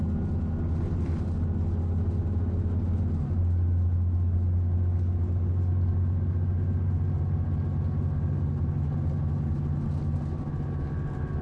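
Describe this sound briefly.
Alexander Dennis Enviro400 Trident double-decker bus on the move, heard inside its cabin: a steady low engine and drivetrain rumble, with tones that drift up and down in pitch as the bus speeds up and slows.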